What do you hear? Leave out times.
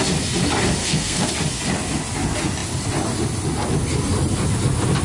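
Steam locomotive running on the line, hissing steam.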